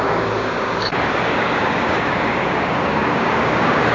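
Steady noise of road traffic on a busy city street, with a short dip about a second in.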